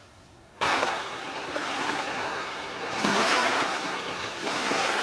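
Small waves washing up on a sandy, rock-lined lakeshore. The rushing wash starts abruptly about half a second in and swells every couple of seconds.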